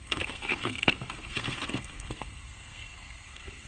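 Gloved hands handling a freshly caught eel and a container: a cluster of rustles, clicks and small knocks over the first two seconds, then a quieter steady background with a faint high insect drone.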